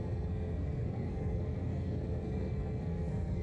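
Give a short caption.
Steady jet airliner cabin noise during the climb-out of an Embraer E190: a loud, even rumble from its GE CF34-10E turbofan engines and rushing air, with a steady hum above it.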